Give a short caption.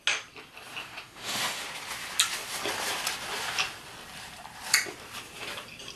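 Close-up eating sounds.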